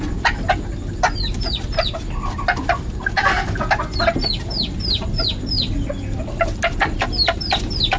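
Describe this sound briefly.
Serama bantam chickens calling.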